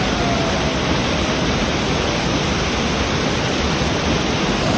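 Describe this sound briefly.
Small waterfall on Kerosene Creek, a geothermally warm stream, pouring into its pool.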